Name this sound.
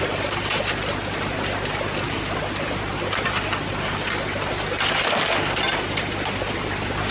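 bamboo strips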